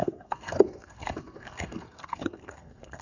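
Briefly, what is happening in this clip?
A dog chewing a chunk of carrot.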